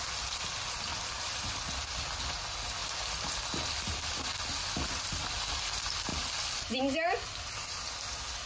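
Chopped onion, garlic and a bay leaf sizzling steadily in hot oil in a nonstick pan, with a spatula stirring and scraping through it.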